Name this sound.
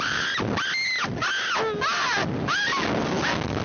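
people screaming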